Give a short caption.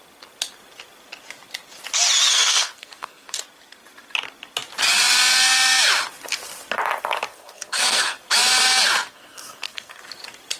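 Cordless drill-driver running in short bursts, about eight of them, backing out the Torx screws that hold the housing of a cordless mini chainsaw together, with small clicks between the bursts.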